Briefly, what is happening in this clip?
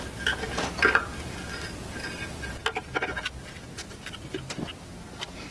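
Metal clinks and clicks of an engine rear cover, its bolts and hand tools being handled and fitted against an engine block, with short ringing after some knocks.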